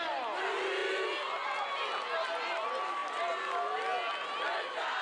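Crowd in stadium bleachers: many voices talking and shouting over one another, with a longer held call in the middle.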